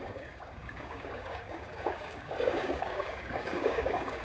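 Water in an above-ground pool sloshing and lapping softly as a child wades through it.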